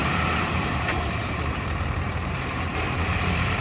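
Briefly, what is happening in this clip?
Dodge Ram 3500 dually pickup truck's engine running as it drives slowly around.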